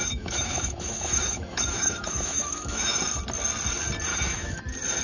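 Sailboat sheet winch ratcheting as a line is cranked in while the headsail is trimmed, in runs broken by short pauses between strokes.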